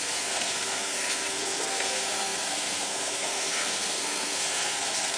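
Steady background noise: an even hiss and rumble with a faint steady low hum, engine-like, with no distinct events.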